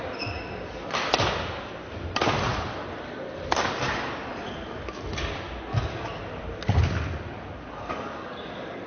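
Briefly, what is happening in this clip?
Badminton rackets striking shuttlecocks, irregular sharp hits echoing around a large sports hall, with a few heavier thuds among them and indistinct voices underneath.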